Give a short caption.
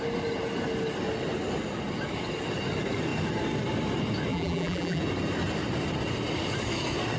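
Amtrak stainless-steel passenger coaches rolling past on the rails, with a continuous rumble of wheels on track.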